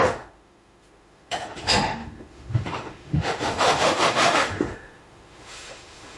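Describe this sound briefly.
Cat litter being scooped and scraped in a plastic litter pan: a series of gritty scraping and rubbing strokes.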